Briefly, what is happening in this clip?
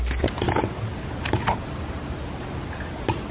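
Cardboard boxes and packaging handled during tidying.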